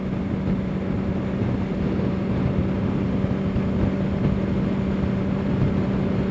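Honda CBR650R's inline-four engine running at a steady cruising speed, its note holding one constant pitch over a steady rushing noise.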